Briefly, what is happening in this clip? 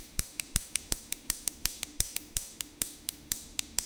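Retractable ballpoint pen's push button clicked over and over.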